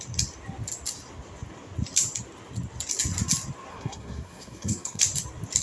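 Two Rubik's cubes being turned fast by hand: an uneven stream of plastic clicks and clacks as the layers snap round.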